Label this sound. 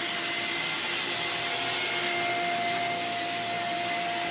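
vacuum cleaner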